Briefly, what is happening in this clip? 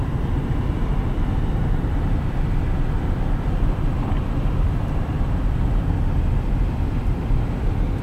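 Steady low rumble of a car driving at highway speed, heard from inside the cabin: tyre and road noise.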